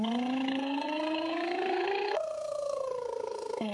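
A young woman's voice doing a vocal warm-up exercise: one long held note that slides slowly upward, then, a little past halfway, switches abruptly to a higher note held with a slight downward drift.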